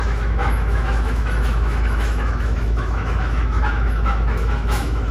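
Dog panting steadily, over a steady low hum.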